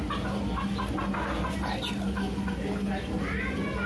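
Animal calls in the background: a run of short separate calls, then a rising call near the end, over a steady low hum.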